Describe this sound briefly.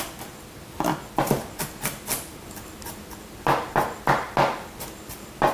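Chef's knife mincing garlic cloves on a white plastic cutting board.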